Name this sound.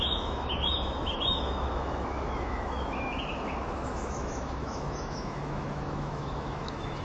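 bird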